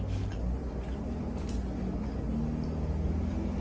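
Someone chewing a mouthful of fried egg roll with the mouth closed, giving a few faint, soft mouth clicks over a steady low hum.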